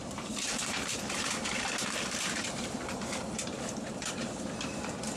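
Irregular clicks and crackles, several a second, over faint steady running noise inside a moving Frecciarossa high-speed train carriage. They die down near the end.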